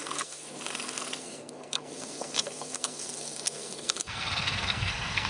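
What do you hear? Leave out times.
Steady background hiss with scattered light clicks and knocks as metal rules and tools are handled and set down on a wooden workbench.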